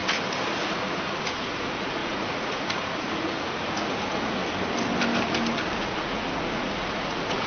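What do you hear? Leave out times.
A few light clicks and knocks from an Oxford OXFS-82 orbital sander being handled while sandpaper is clamped to its base under the wire paper clamp, over a steady hiss of background noise.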